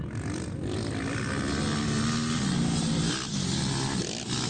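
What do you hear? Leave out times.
230cc dirt bikes racing past, their engines revving with pitch rising and falling several times as they accelerate and ease off.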